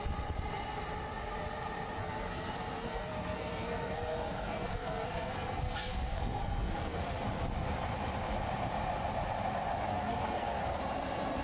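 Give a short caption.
Electric train running past on the adjacent tracks.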